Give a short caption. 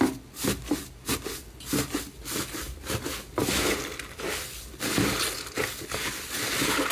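Hands squeezing and kneading a large batch of soft slime, with dense squishing and popping.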